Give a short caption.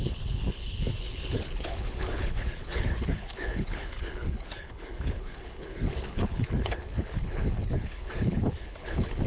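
Cyclocross bike rattling and clicking as it rolls over bumpy grass: irregular knocks from the frame and drivetrain at each bump over a steady low rumble.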